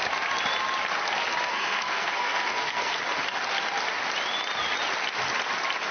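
Large arena crowd applauding a finished badminton match: steady, dense clapping with a faint held whistle-like tone over it.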